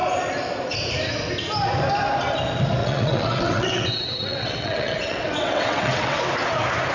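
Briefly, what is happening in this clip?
Basketball game in a large gymnasium: the ball bouncing on the hardwood court amid a constant mix of player and spectator voices, all echoing in the hall.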